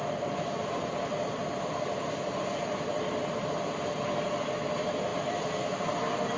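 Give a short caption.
A river boat's engine running steadily while under way: a constant drone with a steady hum through it.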